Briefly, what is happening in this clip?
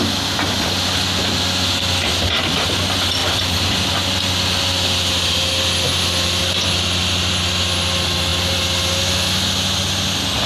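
Heavy diesel engines of a dump truck and a Komatsu PC200 excavator running steadily, while soil and rocks slide out of the tipped steel dump bed with repeated clattering and thudding.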